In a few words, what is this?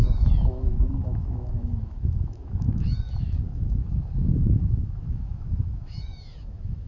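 bird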